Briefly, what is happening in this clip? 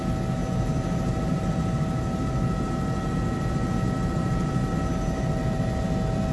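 Helicopter cabin noise in flight.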